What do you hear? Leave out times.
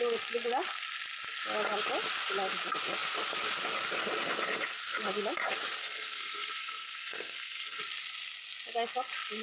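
Onion and ground-spice masala sizzling in hot oil in an aluminium kadai, with a metal spoon stirring it, scraping the pan bottom in short spells and clicking against the metal now and then.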